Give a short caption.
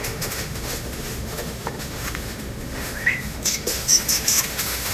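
Rottweiler puppies scuffling through wood-shavings bedding.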